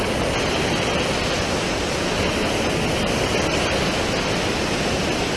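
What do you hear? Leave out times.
Mountain creek cascading over boulders: a steady rush of white water.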